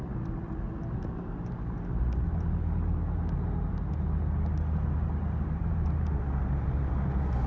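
Car cabin noise while driving on a highway: a steady low rumble of engine and tyres on the road, which gets louder about a third of the way in and stays there.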